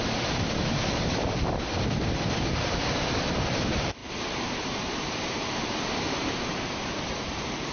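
Wind buffeting the microphone: a loud, gusty rumble that cuts off abruptly about three and a half seconds in, giving way to a steadier, quieter rushing hiss.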